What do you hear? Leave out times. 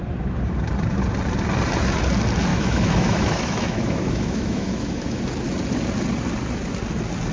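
Conveyor car wash tunnel equipment running.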